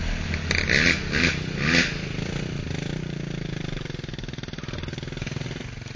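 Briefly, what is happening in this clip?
Dirt bike engine being ridden, revving up and easing off with the throttle over rough ground.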